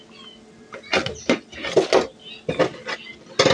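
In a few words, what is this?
dishes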